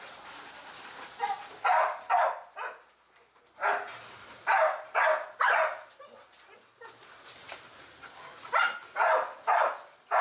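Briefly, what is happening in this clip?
Dog barking in repeated runs of two to five sharp barks, with short pauses between the runs, over the steady rolling hiss of a carpet-covered slatmill.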